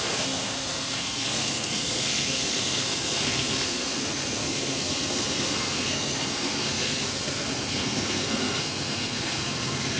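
Loaded coal train moving away just after its rear diesel locomotive has passed: steady rumble and wheel hiss with a low engine drone underneath.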